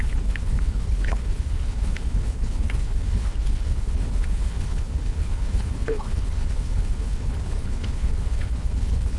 bärwalder see, silent waves at a lake plattform
a mellow wind and the silent waves of the lake hitting the concrete lake plattform
soundmap d - social ambiences & topographic field recordings